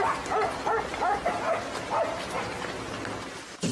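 A dog barking, about seven quick barks in the first two seconds, then fading. A knock on a wooden door comes right at the end.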